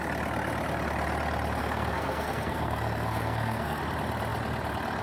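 Circa 1956–57 David Brown tractor's engine running steadily as the tractor is driven slowly along.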